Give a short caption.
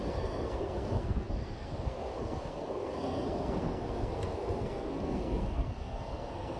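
Steady rush of churning tailwater below a hydroelectric dam with its generators discharging, mixed with wind buffeting the microphone.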